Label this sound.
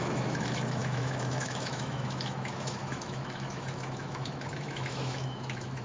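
dripping water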